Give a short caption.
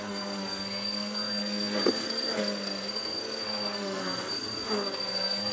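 Upright vacuum cleaner running over an entry doormat, its motor pitch dipping and rising as it is pushed back and forth, over a steady high whine.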